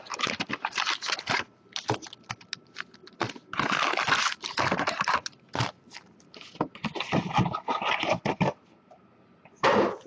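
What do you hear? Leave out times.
Foil-wrapped trading card packs crinkling and rustling as they are handled and pulled out of a cardboard hobby box, in irregular bursts with short pauses.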